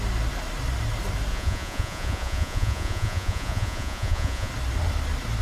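Steady low rumble of a car driving along a street, heard inside the cabin: engine and tyre noise.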